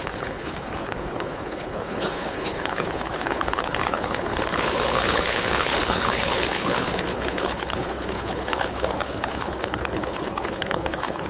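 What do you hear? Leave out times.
Highway coach running at speed: steady engine hum and tyre and road noise.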